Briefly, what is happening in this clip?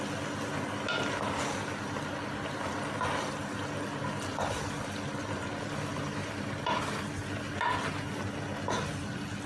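Wooden spatula stirring and tossing noodles and vegetables in a pot.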